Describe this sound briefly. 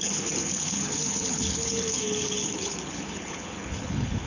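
Water from a tap running steadily into a ceramic washbasin while a hand is rinsed under the stream.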